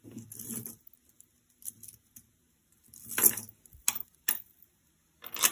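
Light clicks and rattles of costume jewelry being handled: beads and chain clinking in a few short bursts, the loudest about three seconds in.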